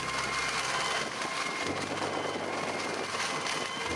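Tractor with a boom-mounted ditch-cleaning attachment running as its head churns through a drainage ditch: a steady machine noise with a thin constant whine.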